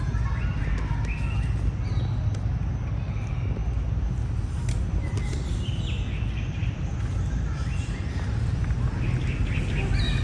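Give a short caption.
Short, high chirping animal calls, many of them overlapping, over a steady low rumble.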